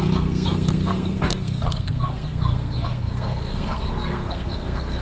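Chickens clucking with many short, high peeps, over a low steady hum that weakens about one and a half seconds in.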